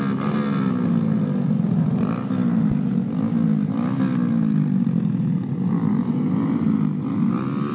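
A grid of small pit bike engines idling and being revved together, several engine notes rising and falling over one another.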